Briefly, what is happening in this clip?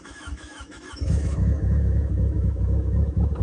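Turbocharged Mitsubishi 4G63 four-cylinder in a first-generation DSM being cranked over by the starter, with a whirring whine and an even rhythm of compression strokes.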